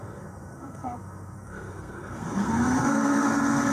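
Kobalt leaf blower starting up about two seconds in: a rising whine that settles into a steady run as it blows air down a duct hose into a container of baking soda. It is working against a lot of back pressure from the container.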